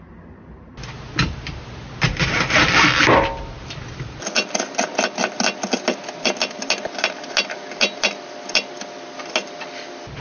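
Kitchen knife mincing onion on a plastic cutting board: a quick run of sharp knocks, about four a second, lasting several seconds. Before it come a few scattered knocks and a short burst of noise.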